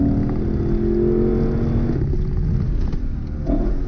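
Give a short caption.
Lexus LC500's naturally aspirated 5.0-litre V8 heard from inside the cabin, accelerating hard up a mountain road.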